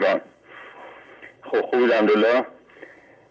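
Speech: short spoken phrases on a phone-in broadcast, with a faint hiss from an open telephone line between them.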